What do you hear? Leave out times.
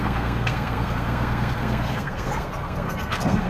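Old Tata S model 4x4 truck driving on a rough dirt road: the engine runs with a steady low drone while the body and bed rattle and knock over bumps.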